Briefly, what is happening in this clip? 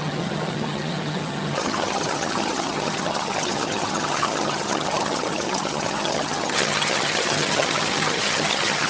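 Steady rush of a small creek running among boulders.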